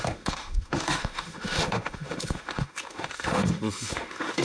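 A person eating boiled meat close to the microphone: wet chewing and smacking clicks, with a brief voiced sound about three and a half seconds in.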